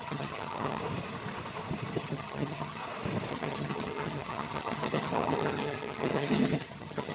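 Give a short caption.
Railway train running along the track: wheels clattering over the rails with a continuous running rumble and many irregular knocks.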